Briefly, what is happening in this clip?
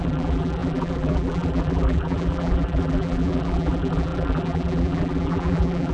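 Steady road and wind noise from a car driving at speed: tyre rumble and wind buffeting the microphone, with no marked change in level.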